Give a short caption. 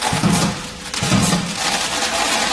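Granular raw material pouring through a metal detector/separator and out of its steel discharge pipe into a bucket.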